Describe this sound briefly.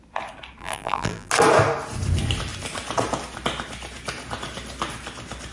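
Hands rubbing hair mask between the palms and working it through wet hair close to the microphone: a long stretch of soft rustling with many small clicks.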